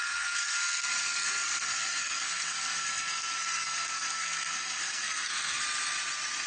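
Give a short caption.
Black & Decker electric drill running steadily, its bit grinding slowly through the bottom of a glazed ceramic flower pot under light pressure.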